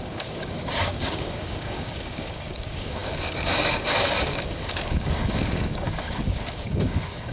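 Wind buffeting the microphone and water rushing and splashing along the hull of a heeled sailboat under way, with a louder rush of spray about four seconds in and a few sharp clicks.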